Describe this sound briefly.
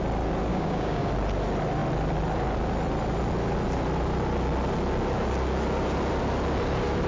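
Go-kart engine heard from on board, running loud and continuous, its pitch slowly rising and falling as the kart speeds up and slows through the corners.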